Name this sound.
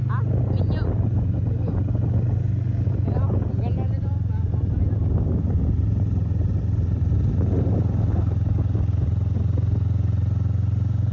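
motorcycle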